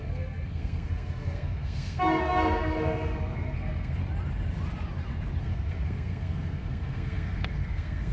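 Freight train cars rolling past close by with a steady low rumble. About one and a half seconds in, a horn sounds once, steady and a little over a second long. Faint crowd voices lie underneath.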